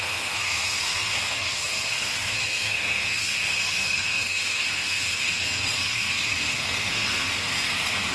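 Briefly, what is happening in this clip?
Folland Gnat jet trainers' Bristol Siddeley Orpheus turbojets running as the jets taxi: a steady high whine over a constant rushing noise.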